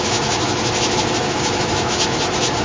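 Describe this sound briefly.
Coarse kosher salt shaken from a cardboard canister into a pan of water.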